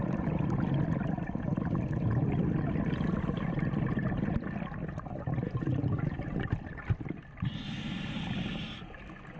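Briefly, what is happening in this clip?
Scuba diver breathing underwater through a regulator, heard through a camera housing.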